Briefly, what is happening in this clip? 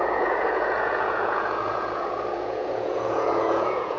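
Road traffic.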